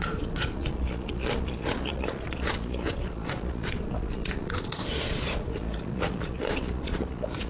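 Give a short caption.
A person eating close to the microphone: steady chewing with many sharp, irregular crunches of crisp food.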